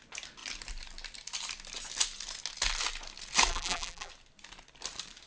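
Foil wrapper of a Bowman Draft trading-card pack crinkling and tearing as hands open it: an irregular run of crackles, loudest a little past the middle.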